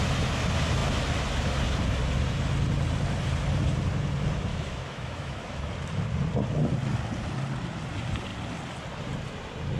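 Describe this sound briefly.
Range Rover wading through lake water.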